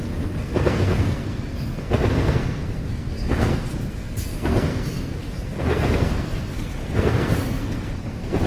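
CSX intermodal freight train rolling past, its wheels banging across the railroad crossing diamond in a steady repeating pattern about every second and a quarter over a continuous low rumble.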